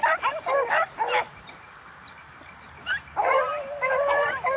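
A pack of beagles baying as they run a rabbit's scent: many high, overlapping yelping calls. The calls stop for about two seconds midway, then start again as a dense chorus.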